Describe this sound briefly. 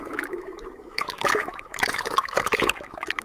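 Seawater churning and gurgling around a camera held underwater in the surf, muffled, in irregular surges and crackles.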